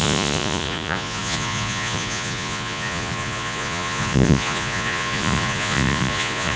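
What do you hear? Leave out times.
A vehicle being driven along a mountain road. Its engine runs steadily under road and wind noise, heard from aboard the moving vehicle.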